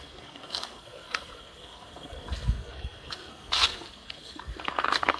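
Footsteps on dry leaf litter, irregular rustles and snaps, over a shallow stream trickling steadily; the loudest rustle comes about three and a half seconds in, with a burst of rustling near the end.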